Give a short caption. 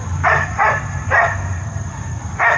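Dog barking.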